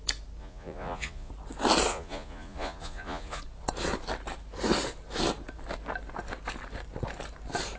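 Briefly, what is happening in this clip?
Close-miked eating: a woman slurping thick potato noodles and chewing them with rice, a steady run of short, wet chewing and biting sounds. A few longer, louder slurps stand out.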